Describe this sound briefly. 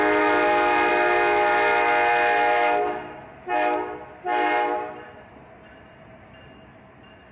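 A diesel freight locomotive's multi-chime air horn sounds a series of blasts, some long and some short, getting louder as the engine nears.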